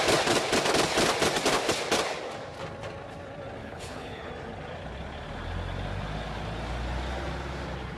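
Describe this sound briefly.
Military 6x6 cargo truck driving through tall grass.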